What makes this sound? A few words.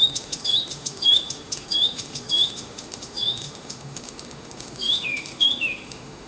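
bird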